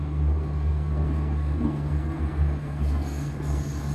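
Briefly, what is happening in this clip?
Light-rail tram car in motion, heard from inside: a steady low rumble of wheels on the rails with a thin whine that slowly rises and falls in pitch as the car changes speed.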